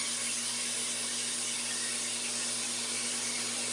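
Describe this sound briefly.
A steady low hum with a constant hiss, unchanging and without any rhythm.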